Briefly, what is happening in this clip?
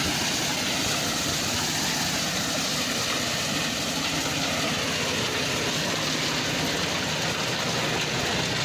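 Locally made maize thresher running steadily as corn cobs are fed into its hopper and shelled grain pours out: a loud, even mechanical noise.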